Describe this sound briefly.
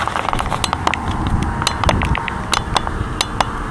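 Distant paramotor engine drone, faint under low wind rumble on the microphone, with a run of sharp crackling clicks that are the loudest sounds.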